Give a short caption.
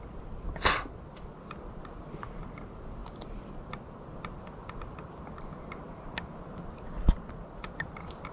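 Soft plastic worm being threaded by hand onto a shaky head jig hook close to the microphone: faint scattered clicks and rubbery handling sounds.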